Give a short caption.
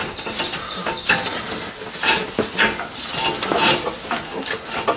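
Metal transmission cooler lines being worked by hand under a truck, scraping, rubbing and clicking against the transmission and frame in scattered short taps.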